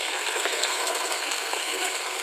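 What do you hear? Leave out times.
Fresh tuna steaks sizzling in hot oil in a nonstick frying pan, the sizzle growing louder as more pieces are laid in. A few sharp clicks sound over it.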